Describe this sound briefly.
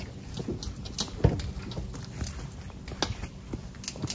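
Loaded wheelbarrow being pushed over uneven ground: irregular knocks and rattles from the tray and wheel, mixed with footsteps.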